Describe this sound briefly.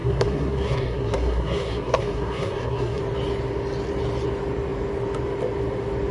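Metal spoon stirring and scraping around a stainless steel pot of chocolate milk and gelatin mixture as it heats toward the boil.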